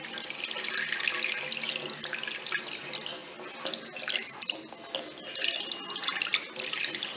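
Running water, like a tap pouring into a sink: a dense, steady splashing hiss.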